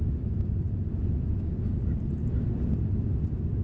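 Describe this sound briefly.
Steady low roar inside the cabin of an Airbus A340-300 climbing out after takeoff: its four CFM56 engines and the rush of air over the airframe.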